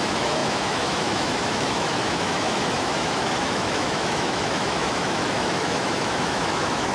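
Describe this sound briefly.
Steady rush of a waterfall and shallow cascades pouring over rock ledges.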